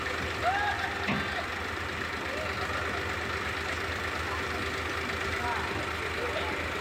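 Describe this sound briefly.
Diesel tractor engines idling steadily beside a tipping trailer that has just dumped soil.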